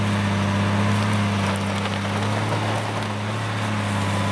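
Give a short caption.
Tigercat LH845C tracked harvester's diesel engine running steadily under load, its note dipping briefly a few times as the hydraulics take up load. Over it come bursts of wood cracking and splintering as the Logmax 9000 head grips and delimbs spruce stems.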